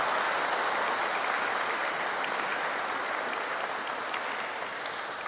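Wedding congregation applauding, a long, dense round of clapping that slowly dies away near the end.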